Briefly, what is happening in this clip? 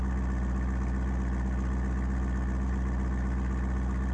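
2004 Corvette Z06's LS6 V8 starting through a Borla S-Type axle-back exhaust.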